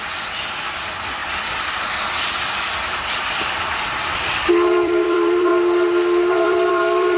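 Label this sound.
steam whistle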